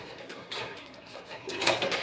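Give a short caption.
Rod table hockey game in play: the metal control rods rattling as they are pushed, pulled and spun, with the figures and puck clacking against each other and the boards in a dense run of quick clicks and knocks.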